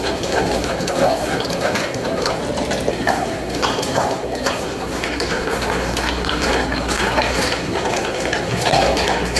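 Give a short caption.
American bully dog gnawing a large raw turkey leg: wet chewing and tearing with scattered clicks and knocks as the leg shifts on the tile floor.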